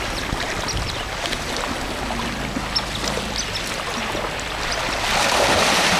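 Water splashing and sloshing as African elephants roll and wade in a pond, with a louder rush of splashing about five seconds in.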